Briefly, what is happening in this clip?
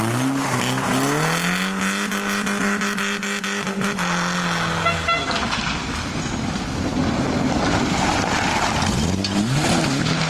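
Lada 2107 rally cars' four-cylinder engines revving hard, the pitch swinging rapidly up and down as the throttle is worked through the corners, with tyres skidding.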